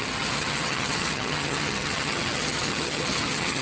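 Seawater surging into a flooded street: a steady rushing wash of water.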